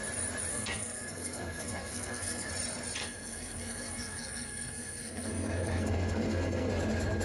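Metal lathe running with a cast truck wheel hub spinning in its chuck: a steady mechanical whine with a high tone, two sharp clicks in the first half, and a heavier low rumble coming in about five seconds in.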